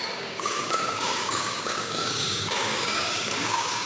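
Pickleball paddles hitting a plastic ball in a rally: several sharp pops, echoing in a large gym.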